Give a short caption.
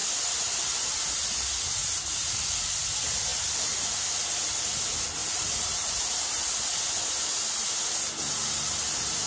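Airless paint sprayer with a 517 tip spraying a mist coat onto bare plaster ceiling.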